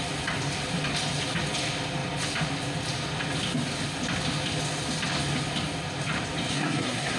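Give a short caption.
Miele PT 5136 tumble dryer running in its drying phase: a steady hum from the motor and drum, with irregular light clicks and knocks as the load tumbles.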